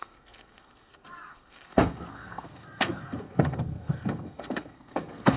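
A run of heavy thuds and knocks from a scuffle, the first and sharpest about two seconds in, with more every half second or so; crows caw in the background.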